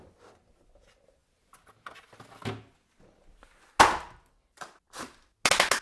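A plastic ready-meal tray is handled and set down on a table with a sharp knock, followed by two lighter knocks. Near the end a loud, fast, even rattle of clicks starts, about a dozen a second.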